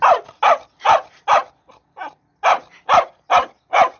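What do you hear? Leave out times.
A six-month-old female Boxer puppy barking.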